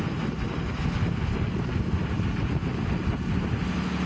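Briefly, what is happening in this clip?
A pickup truck's engine idling steadily, with wind on the microphone and lake waves washing against the shore.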